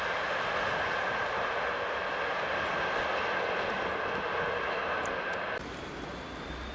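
Freight train of tank wagons rolling along the track: a loud, steady rushing noise with a steady high squeal running through it. It cuts off abruptly about five and a half seconds in, leaving a quieter outdoor background.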